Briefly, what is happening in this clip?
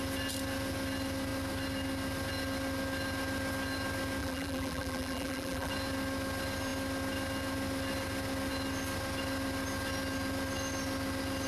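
Amtrak Amfleet passenger coaches rolling past close by: a steady, loud rumble of wheels on rail with a steady hum over it.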